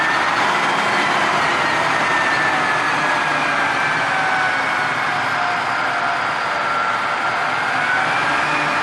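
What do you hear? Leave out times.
Cummins NTC 300 diesel engine of a Kenworth C500 roll-off truck running at raised speed, driving the PTO hydraulic pump as the hoist lifts and tilts a loaded roll-off container. A steady whine over the engine drifts slowly up and down in pitch as the engine speed varies.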